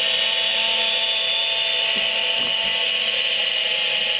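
Haynes Build Your Own Jet Engine model running: its small electric motor whines loud and steady as it spins the plastic fan and compressor stages, with the kit's recorded jet sound from the base speaker beneath it.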